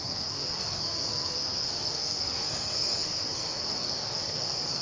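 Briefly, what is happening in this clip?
Steady high-pitched insect chorus, crickets trilling continuously, with a few faint short chirps.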